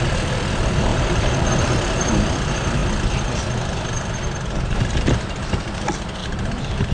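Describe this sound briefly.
Street traffic heard from a moving bicycle: a steady low rumble of wind and road noise.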